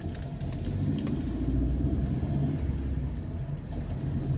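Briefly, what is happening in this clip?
Car driving, heard from inside the cabin.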